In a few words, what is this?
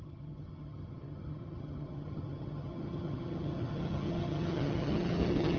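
train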